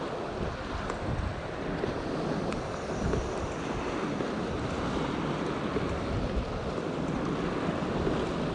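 Sea surf washing and splashing steadily against a rock ledge, with wind rumbling on the microphone.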